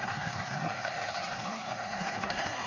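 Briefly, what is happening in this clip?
Radio-controlled model airplane's motor running in flight, a steady whine that slowly grows louder as the plane comes closer.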